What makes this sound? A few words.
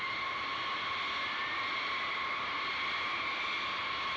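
jet engine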